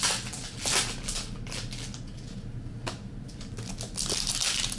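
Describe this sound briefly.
Foil hockey card pack wrappers being torn open and crinkled, with cards being handled.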